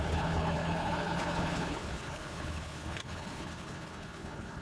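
Boat outboard motor running in forward gear after a shift out of reverse, pulling hard for about two seconds and then easing back to a lower, quieter speed. A single sharp click sounds about a second later.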